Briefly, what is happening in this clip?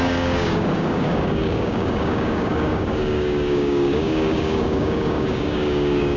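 Aprilia RS 660's parallel-twin engine through an SC Project CR-T exhaust, heard on board while riding.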